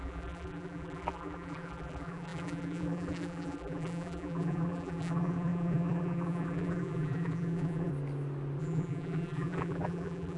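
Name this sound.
cat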